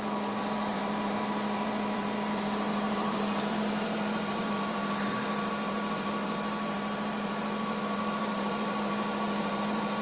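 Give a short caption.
Motor-driven multi-disc rotor of a coil-generator test rig spinning at speed: a steady whirring hum over an even hiss.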